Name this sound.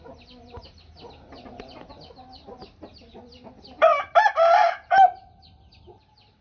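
rooster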